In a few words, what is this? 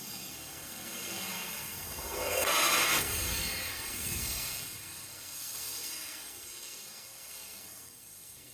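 golf club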